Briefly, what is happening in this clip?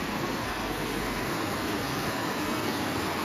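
Marx tinplate toy train running on three-rail O gauge tubular track.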